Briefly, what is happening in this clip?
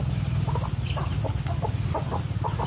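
Chickens clucking as they forage.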